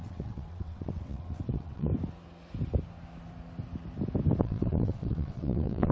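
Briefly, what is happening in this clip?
Wind buffeting the microphone in irregular gusts, with a steady low hum underneath.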